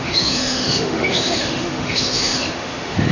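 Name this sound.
colobus monkey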